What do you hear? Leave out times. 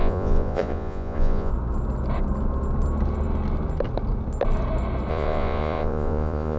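Inside a moving car.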